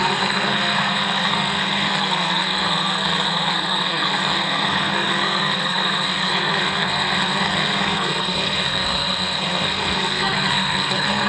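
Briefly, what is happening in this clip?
Hexacopter's six electric motors and propellers whirring, heard loud and close from a camera on the craft: a steady high whine whose pitch shifts a little as the motors speed up and slow down to steer.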